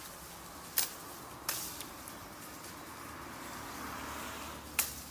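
Freshly sharpened ebi-nata (Japanese shrimp-nosed hatchet) chopping into thin tree branches: about five sharp cuts, three near the start and two near the end, the blade biting cleanly. A car drives past in between, its road noise swelling about three and a half seconds in.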